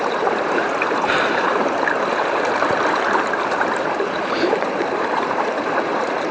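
Steady rush of a fast-flowing trout river breaking over rocks.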